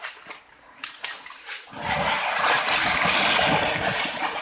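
Water splashing in a shallow stream as a Komodo dragon tears at a deer carcass lying in it: a few small clicks, then heavy churning splashes from about two seconds in.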